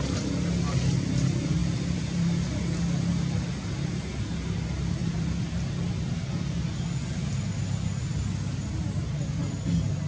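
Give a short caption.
A steady low background rumble, much like distant traffic, with a few faint clicks scattered through it.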